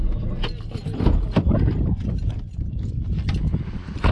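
Irregular clicks and clunks over a low rumble: a van's driver door being opened and keys jangling.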